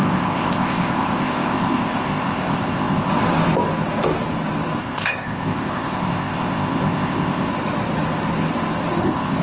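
Steady hum of a kitchen fan or air conditioner. Between about four and five and a half seconds in come three sharp knocks as a granite-coated pot is handled over a mesh strainer.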